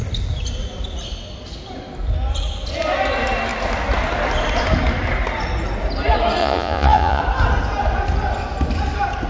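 Basketball game in a large gym: the ball bouncing on the wooden court amid players' and spectators' shouting voices, which swell and grow louder about two and a half seconds in.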